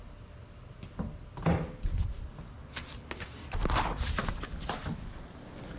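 Handling noise of a crashed FPV drone lying on the floor, its motors silent: a sharp knock about one and a half seconds in, then rustling and clicks as it is picked up by hand.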